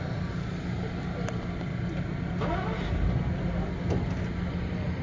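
A steady low rumble, with faint voices briefly rising a little past the middle.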